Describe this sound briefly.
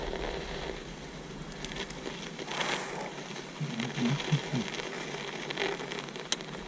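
Bicycle tyres crunching through fresh snow.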